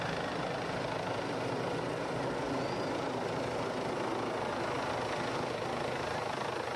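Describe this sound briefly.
Police helicopter with a shrouded fenestron tail rotor flying low overhead as it descends, its rotor chop and turbine noise loud and steady.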